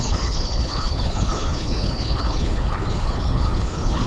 06:00 Berlin Buch, Lietzengraben - wetland ambience